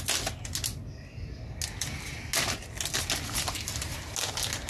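The foil wrapper of a Magic: The Gathering Kaldheim booster pack being crinkled and torn open by hand, in irregular sharp crackles with a short lull about a second in.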